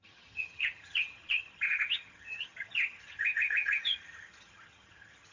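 Birds chirping: a quick run of short, sharp, high-pitched calls, some notes repeated rapidly, stopping about four seconds in.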